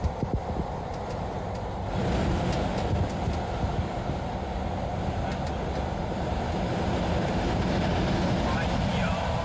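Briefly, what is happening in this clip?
Road noise heard inside a moving vehicle on a wet freeway: a steady low rumble with tyre hiss from the wet pavement.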